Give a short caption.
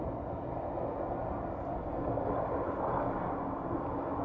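Water rushing and sloshing steadily along a water slide flume as a rider slides down, heard with a dull, muffled tone.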